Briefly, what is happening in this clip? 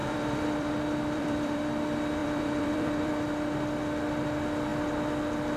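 Brettmeister K6 potato transfer trailer with air separation running, its conveyors and drive working.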